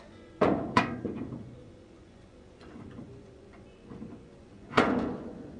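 Steel CPU-holder bracket knocking against the desk as it is positioned under it. There are two sharp knocks in quick succession near the start and a louder one about five seconds in, each ringing briefly.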